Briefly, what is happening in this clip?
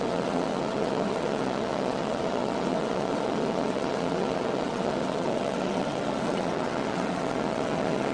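Steady machine hum: a few held tones over an even hiss, with no change in level.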